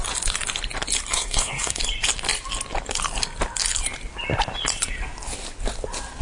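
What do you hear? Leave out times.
A person biting into and chewing a crumbly baked pastry, with many small, irregular crunches.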